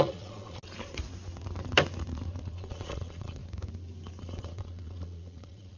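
Scale RC rock-crawler truck clambering over loose stones: irregular clicks and clatter of tyres and rock, with a sharp knock about two seconds in, thinning out later.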